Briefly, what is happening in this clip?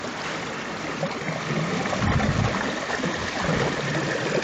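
Water rushing and gurgling along the hull of a sailboat under way.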